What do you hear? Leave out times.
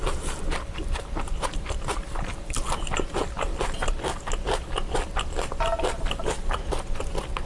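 Close-miked eating sounds: a person chewing and crunching food, with many short crisp clicks close together.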